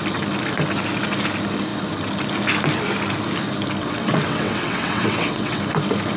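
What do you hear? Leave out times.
Thick meat curry sizzling and bubbling in a pan while it is stirred with a wooden spoon.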